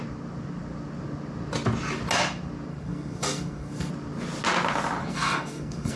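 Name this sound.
electric screwdriver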